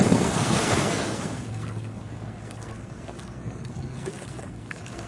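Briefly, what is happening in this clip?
Train rumbling across a steel truss bridge.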